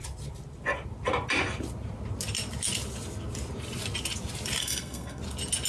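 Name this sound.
timing chain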